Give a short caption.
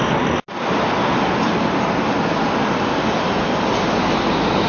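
Steady city street traffic noise.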